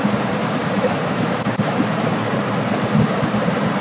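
Two quick clicks of a computer mouse button about one and a half seconds in, over a faint steady hiss.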